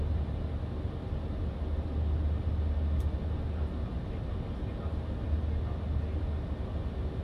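Steady flight-deck noise of a Boeing 737-800: a constant low rumble of engines and airflow with an even hiss over it, and a faint click about two and a half seconds in.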